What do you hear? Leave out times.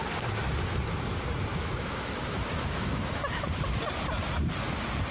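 Ocean surf breaking and washing up the sand, with wind buffeting the microphone.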